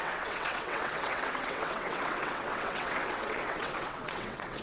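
Audience applauding: a dense, steady patter of clapping that fades in the last second.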